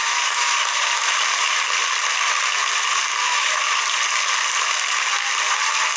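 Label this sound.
applause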